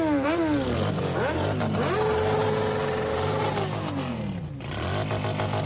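Sport motorcycle engine revved in quick up-and-down blips, then held at high revs for about a second and a half. The revs then drop back and it is blipped again.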